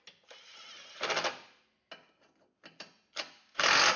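Milwaukee cordless impact driver with a socket extension running bolts: about a second in, a spell of motor whine ends in a short burst of hammering. A few light clicks follow, and near the end comes a louder burst of hammering.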